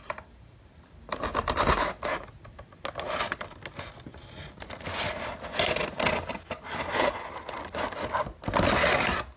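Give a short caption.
Funko Pop packaging being handled: a clear plastic insert and cardboard box crinkling, scraping and rubbing in irregular bursts, with a few sharp clicks.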